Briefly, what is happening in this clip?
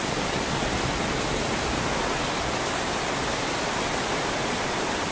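Heavy downpour: a loud, steady hiss of rain pelting the paved lane, with no let-up.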